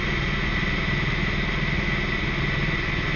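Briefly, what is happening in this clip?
Helicopter in flight heard from inside the cabin: a steady engine-and-rotor drone with a constant high whine over it.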